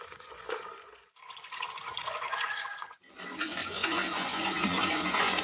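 Liquid pouring and splashing: blended aloe vera liquid poured through a plastic strainer, then more liquid splashing into a plastic bucket. It comes in three short pieces cut together, the last and loudest from about three and a half seconds in.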